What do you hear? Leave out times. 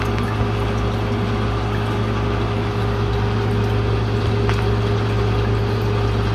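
Aquarium filter pump humming steadily, with a low drone and a faint even hiss of moving water.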